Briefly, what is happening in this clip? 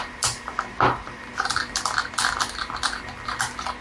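Clicks and light knocks from a laptop and its parts being handled during disassembly.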